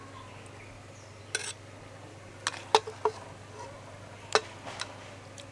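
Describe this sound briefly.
A spoon clinking against a glass jar as thick jujube pickle is spooned in.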